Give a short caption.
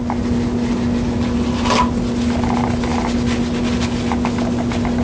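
Handling sounds of a plastic cup and a dry wadded paper towel being pulled out of it: faint crinkles and small clicks.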